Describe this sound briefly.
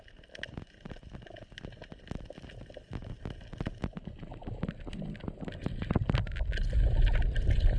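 Muffled underwater sound picked up by a submerged camera on a breath-hold dive: heavy low water rush and sloshing as the diver goes under, a quieter stretch with scattered sharp clicks and crackles.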